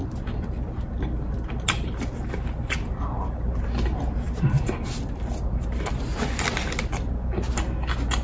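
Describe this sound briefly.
A person chewing a mouthful of sandwich: faint, scattered mouth clicks and soft crunches.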